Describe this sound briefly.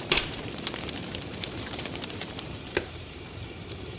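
Fire crackling.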